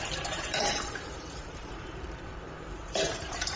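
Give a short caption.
Water poured from a cup into a glass teapot, three separate pours, one for each cup of water, with a few sharp knocks in between.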